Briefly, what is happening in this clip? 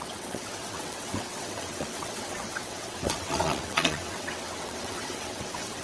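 Pinwheel samosas deep-frying in hot oil, a steady sizzle.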